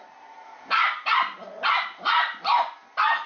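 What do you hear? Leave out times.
West Highland white terrier puppy, about twelve weeks old, barking in short, sharp barks.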